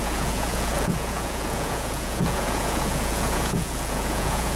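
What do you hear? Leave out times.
Heavy downpour of rain falling steadily, a dense hiss.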